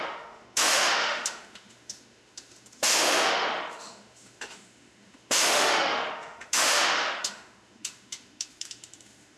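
.22 LR semi-automatic pistol fired six times at an uneven, unhurried pace, each shot ringing off in the echo of an indoor range for about a second. Fainter sharp clicks fall between the shots.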